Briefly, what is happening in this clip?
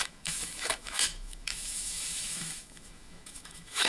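Tarot cards being handled and shuffled on a cloth-covered table: a few scattered taps and slides.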